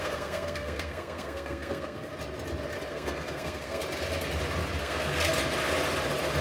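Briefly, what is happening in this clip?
Lionel O gauge toy steam locomotive and freight cars running steadily around three-rail tinplate track: a steady electric hum with the rattle of wheels on the metal rails. A few sharp clicks come here and there.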